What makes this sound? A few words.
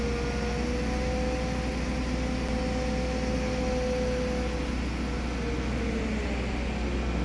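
crane engine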